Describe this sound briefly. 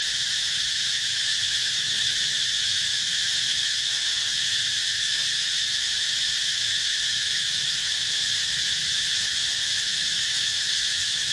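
Steady, unbroken high-pitched insect chorus droning without pause.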